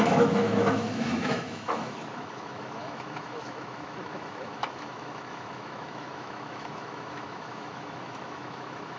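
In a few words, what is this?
crowd, truck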